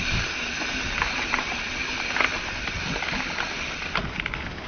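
Mountain bike coasting on a dirt trail: a steady freewheel buzz with tyre and frame rattles and scattered knocks. The buzz cuts off suddenly about four seconds in.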